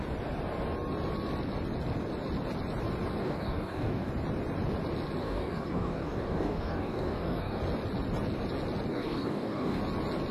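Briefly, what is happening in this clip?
Kart engine at full throttle.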